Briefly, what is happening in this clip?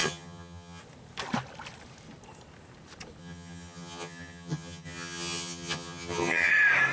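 Light clicks and knocks of a landed bass and fishing tackle being handled on a bass boat's deck as the hook is taken out.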